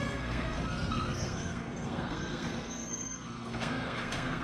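Electric garage door opener raising a sectional garage door: a steady mechanical drone with a low hum, and brief high squeaks from the moving door.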